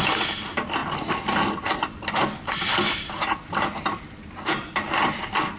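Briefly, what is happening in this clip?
A 2-inch eyepiece adapter being screwed by hand onto the top of a Sky-Watcher Explorer 150P telescope's focuser: the threads and fingers rub and scrape, with irregular small clicks.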